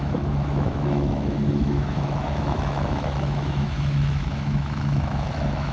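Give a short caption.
Twin-engine helicopter in low flight.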